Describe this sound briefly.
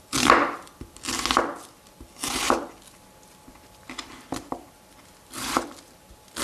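Chef's knife slicing a red onion on a wooden cutting board.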